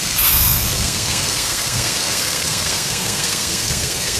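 Steady heavy rain falling outside, with a brief louder hiss about half a second in.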